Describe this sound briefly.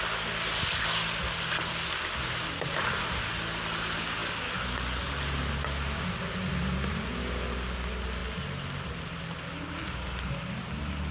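Green vegetables sizzling in sauce in a steel wok as they stir-fry.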